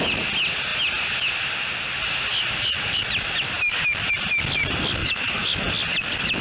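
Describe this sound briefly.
Birds chirping: a rapid string of short high notes, each sliding downward.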